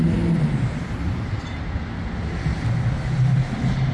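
Low, steady hum of an idling vehicle engine, with a faint wash of outdoor traffic noise.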